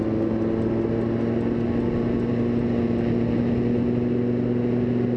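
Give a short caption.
Paramotor engine running steadily at cruise power: a constant drone that holds one pitch throughout.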